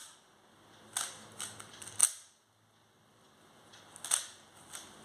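Plastic clicks and clacks of a 3x3 Rubik's cube as its layers are turned by hand: short sharp snaps coming irregularly, about one or two a second.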